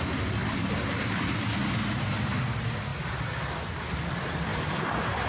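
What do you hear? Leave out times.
Jet engines of an easyJet Airbus A320-family airliner moving along the runway.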